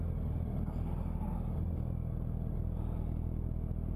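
Yamaha R1's inline-four engine running steadily at low revs in slow traffic, a steady low drone with no revving.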